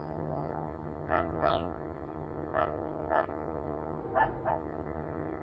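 A dog barking: six short barks, mostly in quick pairs.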